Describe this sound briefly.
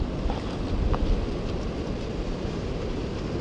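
Wind buffeting the microphone over the wash of surf on the shore, a steady low rumble.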